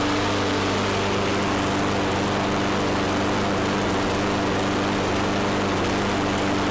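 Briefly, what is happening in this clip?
Briggs & Stratton Quantum engine on a walk-behind lawn mower running steadily at its governed speed after a governor spring adjustment. The speed is now right, with a slight spitting back and forth that the owner puts down to the engine needing a better tune.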